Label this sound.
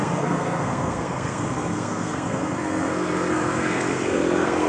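vehicle engine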